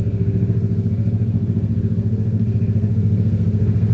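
Kawasaki Ninja 650's parallel-twin engine running steadily through a DRIFT XAUST stainless full aftermarket exhaust, with an even pulsing beat that grows slightly louder toward the end.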